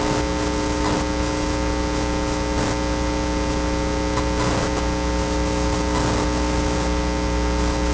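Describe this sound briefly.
Steady electrical hum, several fixed tones held without change, over faint background noise.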